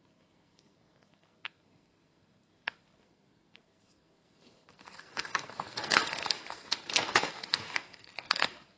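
A plastic food packet being crumpled and crinkled by hand, a dense crackling spell of about four seconds, preceded by a couple of single faint clicks.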